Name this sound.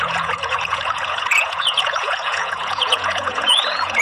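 water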